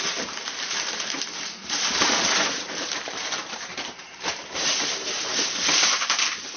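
Bubble wrap and plastic packaging crinkling and rustling as a taped parcel is handled, in several uneven bursts.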